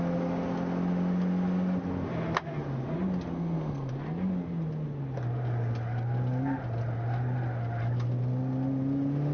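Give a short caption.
Renault Clio RS2's 2.0-litre four-cylinder engine heard from inside the cabin under hard driving on track.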